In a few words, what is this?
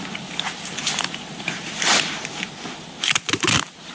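backpack fabric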